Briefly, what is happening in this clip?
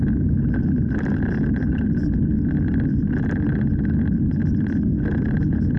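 A car driving on an open road, heard from inside the cabin: steady tyre and engine rumble with a constant high hum over it.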